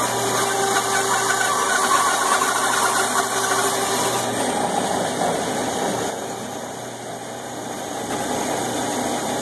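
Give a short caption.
Band saw running steadily, its motor giving a low hum.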